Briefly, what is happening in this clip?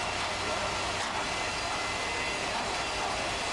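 Mobile crane's engine and hydraulics running steadily while it holds the load: a constant mechanical din with a faint high whine in it.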